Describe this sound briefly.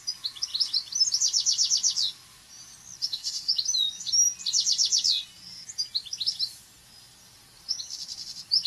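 European goldfinch singing.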